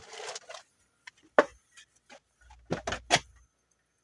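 A plastic freezer bag of frozen blueberries rustles briefly as it is pushed into a wire freezer basket. Then come a single sharp click and, about a second and a half later, a quick run of short clicks and knocks from freezer doors and fittings being handled.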